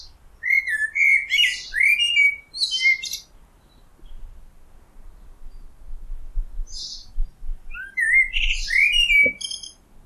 Field-recording of a blackbird in my garden in the morning. Recorded with a Zoom H5 and post-processed with Audacity.